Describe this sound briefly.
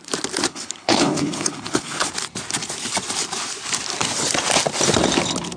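Cardboard shipping box being torn open and crumpled by gloved hands, with knocks and thuds as the heavy parts inside are shifted.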